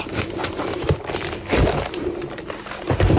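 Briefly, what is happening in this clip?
Cardboard crystal-art kit box being opened and the framed canvas slid out and set down.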